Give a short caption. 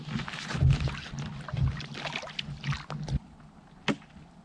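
Handling of a folding kayak and its gear at the water's edge: rustling, scraping and knocks against the hull.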